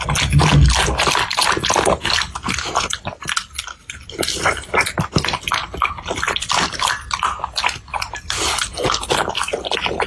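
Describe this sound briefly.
A dog eating from a bowl: rapid, irregular wet clicks and crunches as it chews pieces of food and laps at the liquid, with a few short pauses.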